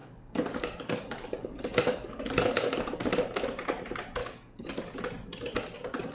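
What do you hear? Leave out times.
Fast typing on a computer keyboard, in quick runs of keystrokes broken by short pauses.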